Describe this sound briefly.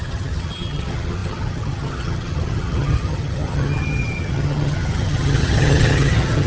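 Street traffic.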